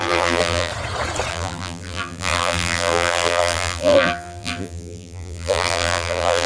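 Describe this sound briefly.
Water splashing, sloshing and trickling as someone wades through shallow, weedy water and pushes a metal pot through it. It comes and goes, with a couple of brief lulls.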